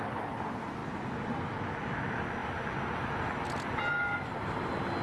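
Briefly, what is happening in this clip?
Road traffic on a multi-lane avenue, with cars and a Q-Line streetcar passing close by as a steady rush of tyres and motors.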